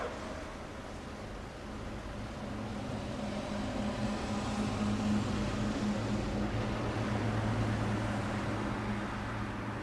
Marrakech: Stray dog at night/ Streunender Hund in der Nacht
Marrakesh, Morocco